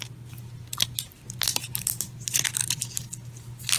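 Fingers and nails prying at the plastic flip-top cap of a new body wash bottle, giving a string of sharp plastic clicks and short crackly scrapes as the stiff, still-sealed cap is worked open.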